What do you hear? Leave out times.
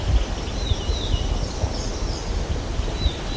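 Songbirds singing: many short, quick chirps and trills that fall in pitch, overlapping throughout, with a low rumble underneath.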